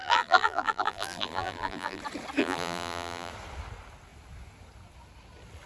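Women laughing and chattering for the first two and a half seconds, then a soft, steady wash of small waves on a pebble shore.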